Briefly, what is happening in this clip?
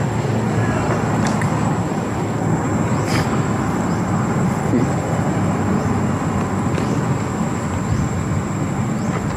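Insects outdoors making a steady, thin, high-pitched drone against a faint background hiss, with a few faint ticks.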